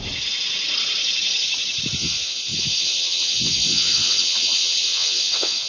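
Chorus of insects buzzing, a dense steady high-pitched drone with a fine rapid pulse. A few soft low thumps come around the middle.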